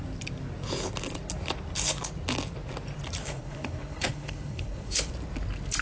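Close-miked eating of raw crab with papaya salad: irregular crisp crunches, clicks and wet chewing as the crab is bitten and sucked, the loudest crunches about one and a half seconds in and near the end.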